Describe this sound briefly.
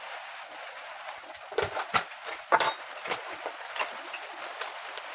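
Steady hiss of light rain.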